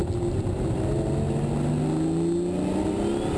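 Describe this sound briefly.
Ruf CTR "Yellow Bird" twin-turbo flat-six at full track pace, heard from inside the cabin: the engine pitch climbs again and again as it pulls up through the gears, with a few short falling whistles in between.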